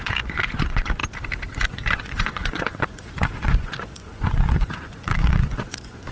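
Screws and TV parts being handled on a workbench: a run of irregular light clicks, taps and knocks, with some low rubbing as pieces are moved about.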